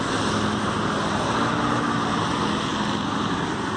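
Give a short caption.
Road traffic on a busy multi-lane highway.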